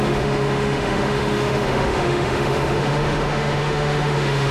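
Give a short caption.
Yamaha 115 four-stroke outboard running at speed under way, a steady engine drone over the rush of the wake and spray.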